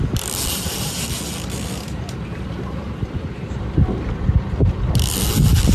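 Heavy-duty level-wind fishing reel making a ratcheting buzz twice, each about a second and a half long, while a big paddlefish is fought on the line. Low knocks of handling come near the end.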